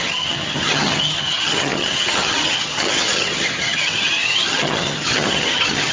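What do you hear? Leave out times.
Electric R/C monster trucks racing flat out on a concrete floor: a high motor and gear whine that rises and falls with the throttle.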